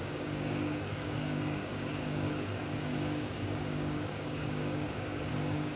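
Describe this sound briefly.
Coffee roaster's cooling tray running: motor-driven stirring arms sweep freshly roasted coffee beans around the tray, a steady mechanical hum with the rush and rustle of beans and cooling air. This is the cooling stage just after the beans are dropped from the drum.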